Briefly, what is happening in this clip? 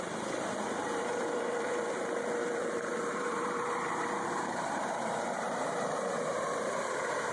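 Helicopter lifting off and flying overhead: a steady, loud rotor and turbine whir whose pitch slowly shifts down and back up as it climbs away and passes above.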